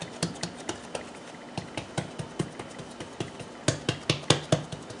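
Fingertips pressing and patting bialy dough flat into rounds on a silicone baking mat, making quick, light, irregular taps, with a louder run of them about four seconds in.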